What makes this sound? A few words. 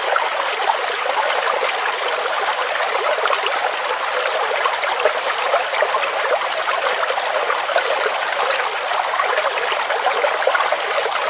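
stream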